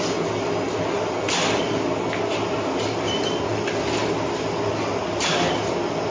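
Steady electric machine hum, from bakery equipment such as the commercial dough mixer. Two short, louder swishes come about one and five seconds in.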